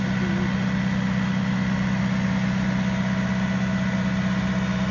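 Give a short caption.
Tractor engine running steadily under load as it drives a mechanical olive-pruning head along the hedgerow.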